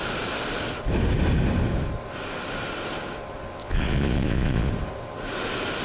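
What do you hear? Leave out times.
Clicks, knocks and rustles of someone handling things in a room over a steady electrical hum.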